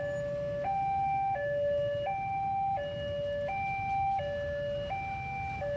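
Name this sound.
crossing alarm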